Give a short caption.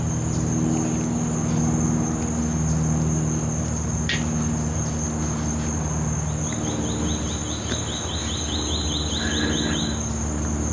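Insects shrilling: a steady high drone throughout.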